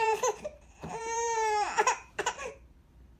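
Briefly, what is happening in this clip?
Infant crying in short fussy bursts.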